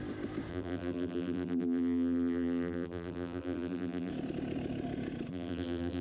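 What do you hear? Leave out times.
Off-road dirt bike engine being ridden, its note rising again and again as the throttle is opened, with short drops between the pulls.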